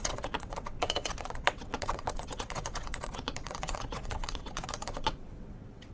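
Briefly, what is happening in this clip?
Topre Realforce 84 keyboard with 45 g Topre electro-capacitive rubber-dome switches, lubed and fitted with silencing rings, being typed on fast and without a break.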